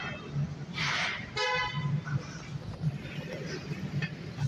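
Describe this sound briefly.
Busy city street traffic.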